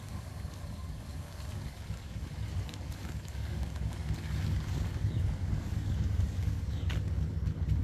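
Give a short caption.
The 312 V8 of a 1957 Ford Fairlane idling with standard mufflers, heard at the exhaust: a steady low pulsing.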